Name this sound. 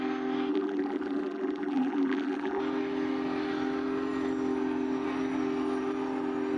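train horn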